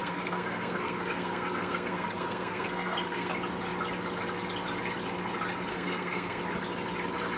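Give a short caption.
Aquarium filter and air bubbler running: a steady trickle and bubbling of water over a low steady electric hum.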